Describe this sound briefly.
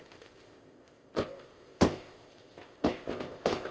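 Consumer fireworks going off: rapid volleys of sharp bangs and cracks in close clusters.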